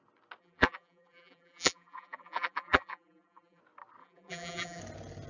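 Airsoft gunfire: three sharp cracks about a second apart, the middle one loudest, with a few lighter clicks before the last. About four seconds in, a louder steady rustling noise takes over.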